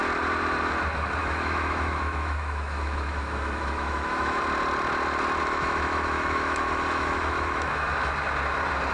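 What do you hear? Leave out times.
Go-kart engine running under the onboard camera, its pitch rising and falling with the throttle through the corners, over a steady wind rumble on the microphone.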